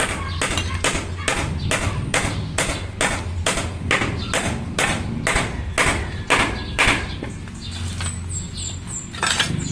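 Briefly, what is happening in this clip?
Hammer nailing a wooden post-and-rail frame.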